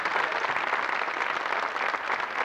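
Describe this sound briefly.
Studio audience applauding, a steady dense clapping.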